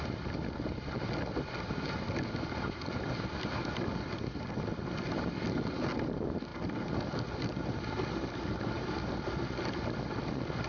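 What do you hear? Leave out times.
Dog sled gliding along a snowy trail: a steady hiss and rumble of the runners over the snow, with wind on the microphone.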